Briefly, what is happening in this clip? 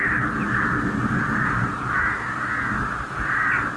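Crows cawing again and again, faint, over a low background rumble.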